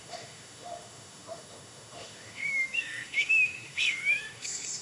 Kastav, Sporova jama, Blackbirds
Blackbirds in forest near Kastav, Spring time.